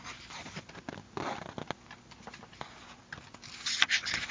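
Pages of a 60-page paperback booklet being flipped through by hand: irregular paper rustling and page flaps, loudest right at the start and again about four seconds in.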